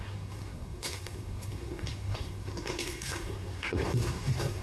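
Scattered light knocks and scuffs of barefoot dancers moving on a stage floor, with a heavier cluster of thuds about four seconds in, over a low steady hum.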